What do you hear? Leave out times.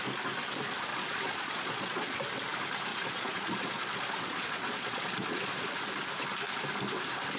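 Water pouring from a bamboo trough onto a homemade water wheel, a steady rushing splash, with one sharp click late on.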